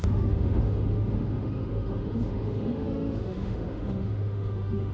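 Steady low rumble of a car's engine and tyres, heard from inside the cabin of a moving car. It starts with a sharp click just after the beginning.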